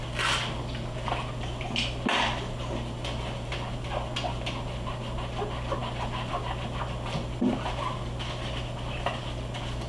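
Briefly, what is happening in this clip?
A dish sponge scrubbing wet latex goalkeeper gloves in a sink of soapy water: soft, irregular swishing and squelching, with a few louder noises.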